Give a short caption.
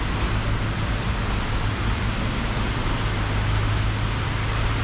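City road traffic: a steady low rumble of vehicle engines and tyres.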